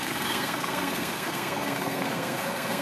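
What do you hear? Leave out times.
Sonalika 745 tractor's diesel engine running steadily on the move, heard from the driver's seat while it pulls a heavily loaded trolley.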